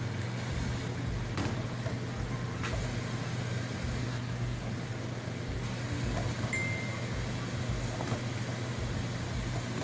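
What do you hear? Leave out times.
Bitter gourd and sauce sizzling in a wok, a steady hiss over a low hum, with a few sharp knocks of a wooden spatula against the pan as it is stirred.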